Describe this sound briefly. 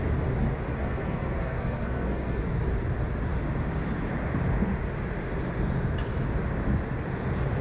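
Steady rumble of road traffic and wind heard from high above a busy road.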